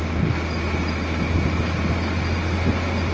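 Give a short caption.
Fully loaded Isuzu FTR diesel truck under way, heard from inside the cab: a steady low engine drone with road and wind noise.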